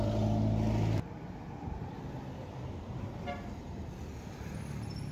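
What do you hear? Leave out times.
Street traffic.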